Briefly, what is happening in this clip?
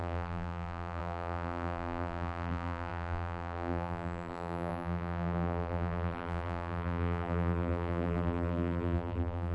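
City street traffic.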